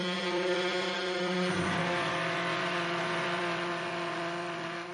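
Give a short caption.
3018 desktop CNC router's spindle and stepper motors running as the bit carves a roughing pass in mahogany.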